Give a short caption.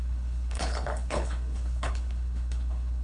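A few light clicks and taps from makeup products being handled, such as a compact being picked up and opened, over a steady low hum.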